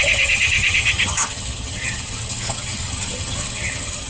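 A bird's rapid trill, about a dozen quick high notes in the first second, then a single click. Beneath it, and alone for the rest, a faint steady sizzle from taro leaves and chillies frying in an open kadai.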